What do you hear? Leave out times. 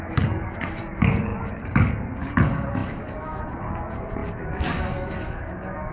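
A basketball dribbled on a paved court.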